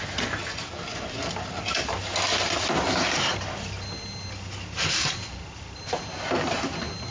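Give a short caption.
Hands handling fabric and white stabilizer in an embroidery hoop, making intermittent rustling, scraping and light taps, with a few faint short high beeps.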